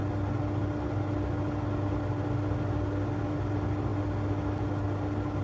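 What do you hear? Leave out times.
Wood lathe running at a steady speed, a constant motor hum with the oak handle spinning.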